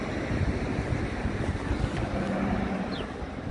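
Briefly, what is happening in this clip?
Street traffic: cars driving past on a town main street, a low engine and tyre noise rising and fading, with wind buffeting the microphone.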